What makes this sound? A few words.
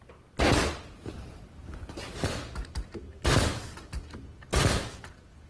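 brad nailer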